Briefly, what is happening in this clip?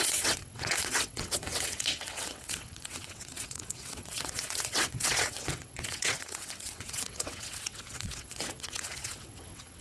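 Hands kneading, pressing and stretching a large batch of yellow slime: irregular sticky crackles, clicks and tearing sounds.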